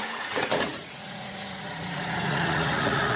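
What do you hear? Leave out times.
A turbo diesel pickup engine runs flat out with its pitch climbing.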